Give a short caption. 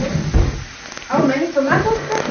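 Metal cookware and utensils clinking and knocking in short, irregular clicks, as a tin can and stainless steel pans are handled on a stovetop.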